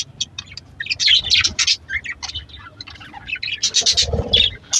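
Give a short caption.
A flock of budgerigars chirping and chattering in bursts.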